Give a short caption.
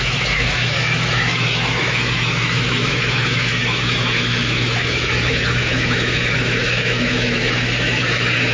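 Steady rush of running water in a fish pond, with a steady low hum under it.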